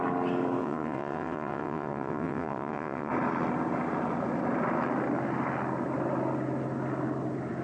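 Aircraft droning steadily as it passes overhead, fading slightly near the end.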